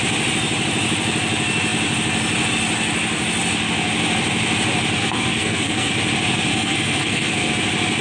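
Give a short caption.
Band sawmill running steadily, its blade ripping a wooden slab lengthwise into a plank.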